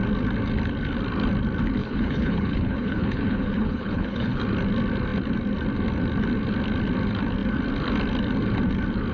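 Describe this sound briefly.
Steady rumble of wind buffeting a handlebar-mounted action camera's microphone on a moving road bike, mixed with the hum of tyres rolling on asphalt.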